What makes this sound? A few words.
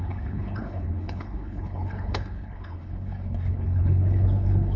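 jeep engine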